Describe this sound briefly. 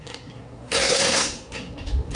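Cordless impact wrench running lug nuts onto a wheel hub.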